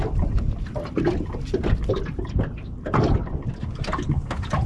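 Water splashing and dripping in small, irregular splashes, over a steady low rumble of wind on the microphone.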